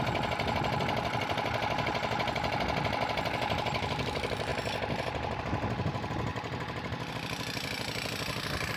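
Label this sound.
engine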